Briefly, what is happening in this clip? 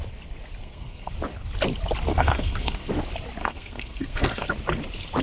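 Paddling a 10-foot Pelican kayak: irregular splashes and drips of water off the paddle blades, over a low rumble.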